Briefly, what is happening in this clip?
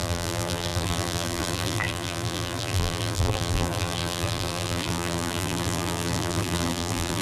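Stone pestle grinding chillies and spices in a stone mortar (ulekan and cobek), with a run of irregular knocking strokes in the later part, over a steady rushing hiss.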